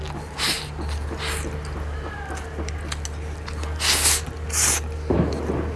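Close-miked eating of a bowl of rice with chopsticks: chewing, with several short noisy mouth sounds, over a steady low hum.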